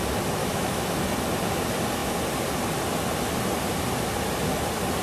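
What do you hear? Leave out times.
Waterfall pouring over a rock ledge into a pool, a steady rush of falling water close by.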